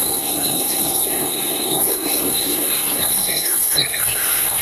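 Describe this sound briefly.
A steady high-pitched insect chorus with scattered short bird chirps.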